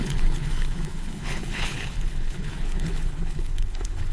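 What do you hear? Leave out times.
Snowboard sliding and scraping over packed snow while wind buffets the camera's microphone as a low rumble.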